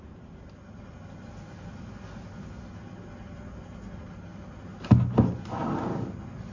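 A jar with a red lid is set down on a wooden desktop, giving two sharp knocks about five seconds in, followed by a brief scraping rustle as it is pushed into place. Otherwise quiet room tone.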